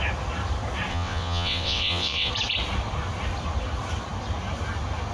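Outdoor garden ambience: a bird chirping in a quick run of short, high notes about two seconds in, over a steady low background rumble.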